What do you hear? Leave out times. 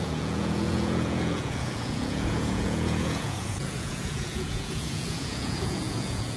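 ATV engine running under way.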